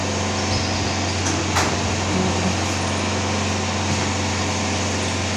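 Steady hum and whir of an air conditioner's outdoor unit, with a single sharp click about one and a half seconds in.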